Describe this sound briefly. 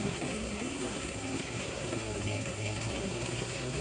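Water running steadily down a rock waterfall fountain, splashing and trickling without a break, with a low wavering hum underneath.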